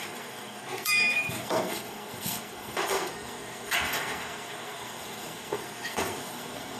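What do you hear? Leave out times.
Scattered knocks and thumps from a large mass of hard candy being handled, rolled and stretched on a work table.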